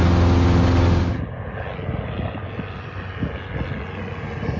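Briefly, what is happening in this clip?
Light single-engine airplane's piston engine and propeller running steadily at climb power, heard loud inside the cabin.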